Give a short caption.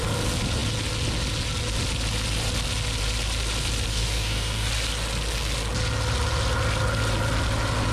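A hydroseeder's engine and slurry pump running steadily under load, with the hiss of the mulch slurry jetting from the hose nozzle.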